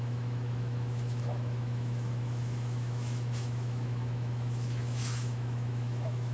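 Steady low hum, with a couple of faint brief rustles around three and five seconds in.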